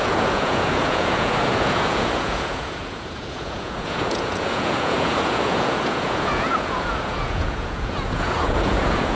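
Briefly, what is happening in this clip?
Small waves breaking and washing up a sandy beach.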